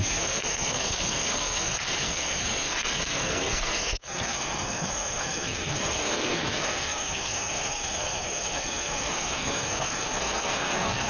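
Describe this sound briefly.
Insects chirring in a continuous high-pitched drone.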